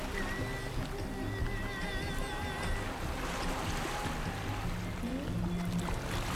at the beach, next to Fishing port
Zoom H6 +Rode NT4